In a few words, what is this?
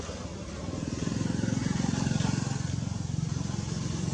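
motor vehicle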